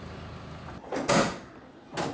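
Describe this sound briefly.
A metal roller shutter rattling loudly as it is rolled up.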